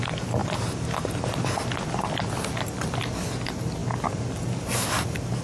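Wet licking and snuffling from an adult pug working over a puppy: a run of small mouth clicks, with a longer sniff about four and a half seconds in, over a steady low hum.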